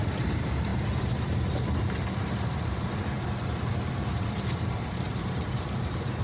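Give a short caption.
Steady road and engine noise inside the cabin of a moving vehicle.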